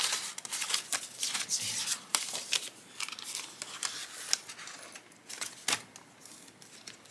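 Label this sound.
plastic envelope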